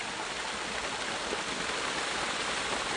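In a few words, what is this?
waterfall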